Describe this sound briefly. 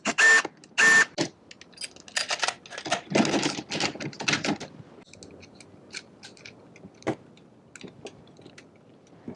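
Cordless drill-driver run in short trigger bursts, driving the bolts in the centre of a go-kart steering wheel.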